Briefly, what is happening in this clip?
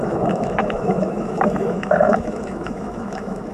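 Underwater ambience.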